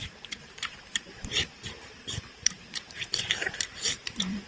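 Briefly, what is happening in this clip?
Snake fruit (salak) being peeled and eaten close to the microphone.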